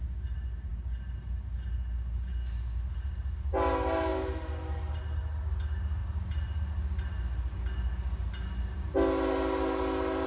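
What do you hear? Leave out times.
CSX diesel freight locomotive's air horn sounding five chords: two long blasts, two short ones.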